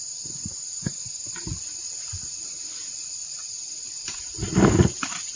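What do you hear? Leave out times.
Steady, high-pitched insect chorus.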